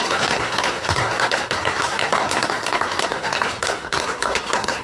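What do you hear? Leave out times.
Applause from a small group of people clapping steadily.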